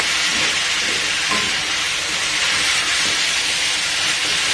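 Chicken feet frying with garlic and onion in oil in a wok, a steady sizzle as they are stirred with a wooden spatula.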